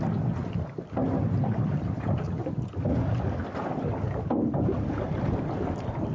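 Small boat being poled through shallow water: wind buffets the microphone over steady sloshing, with four louder pushes or splashes of the poles about every two seconds.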